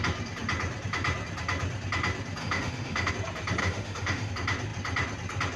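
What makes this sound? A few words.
mechanism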